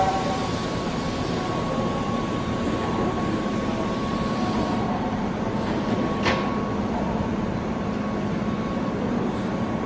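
Keihan 8000-series electric train standing at a station platform, its onboard equipment humming steadily. A steady high single tone sounds over the hum and stops with a sharp click about six seconds in; a platform voice is heard near the end.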